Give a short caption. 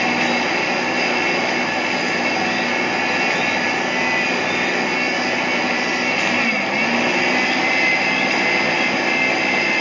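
Electric juicer/blender's small grinder jar dry-grinding roasted chickpeas, almonds and crystal sugar into powder.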